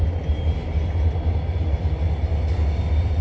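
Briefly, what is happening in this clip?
Lake State Railway diesel freight locomotives drawing near with a steady, deep engine rumble.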